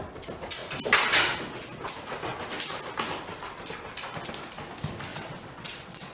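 A ridden Icelandic horse moving at a quick, even pace: a run of short hoofbeats, several a second. A louder rush of noise comes about a second in.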